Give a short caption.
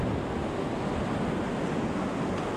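Whitewater rapids rushing and splashing around a cataraft's inflatable pontoons, a steady churning roar of water, with wind buffeting the microphone.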